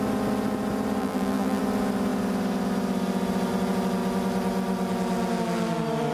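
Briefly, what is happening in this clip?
DJI Phantom 2 quadcopter's electric motors and propellers humming at a steady pitch.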